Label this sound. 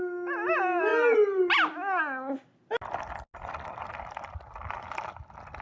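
dog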